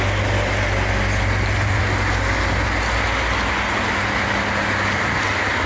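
A motor vehicle's engine running close by, a steady low hum that grows louder about a second in and then eases, over street traffic noise.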